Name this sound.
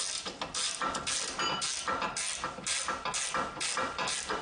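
ratchet wrench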